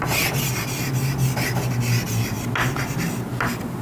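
Chalk scratching and rubbing on a chalkboard as words are written, with two short, sharp taps of the chalk against the board in the second half.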